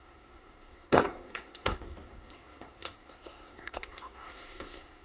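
A refrigerator door swung shut with a loud thump about half a second in, a second knock just after, then light clicks and rustling of handled packages and objects.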